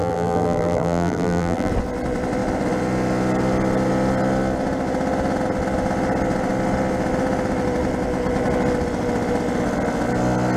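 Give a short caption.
Lambretta SX200 scooter's single-cylinder two-stroke engine pulling up through the gears under way.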